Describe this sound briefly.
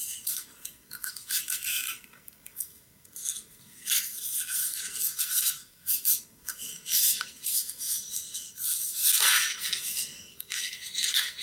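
Origami paper being folded by hand: on-and-off rustling and crinkling as the sheet is handled and creased.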